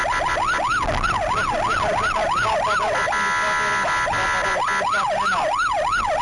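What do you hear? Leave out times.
Police siren wailing in a fast yelp.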